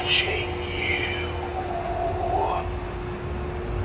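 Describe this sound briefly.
Motorised graveyard-ghoul tombstone decoration running through its routine: the ghoul's head rises behind the stone and sinks back while its recorded voice track plays in three bursts over a steady electric hum.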